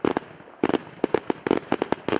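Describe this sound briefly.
Daytime fireworks display: aerial shells bursting into dense, rapid volleys of sharp firecracker bangs, almost without break.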